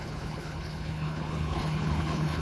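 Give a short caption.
Fire engines' diesel engines running steadily at a fire scene, powering the pumps that feed the hoses. The engine hum shifts in pitch and level a few times.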